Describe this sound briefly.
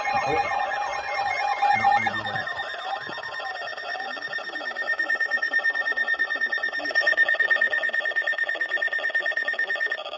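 Several weather alert radios sounding their alarms at once for a severe thunderstorm warning: overlapping steady tones and warbling sweeps.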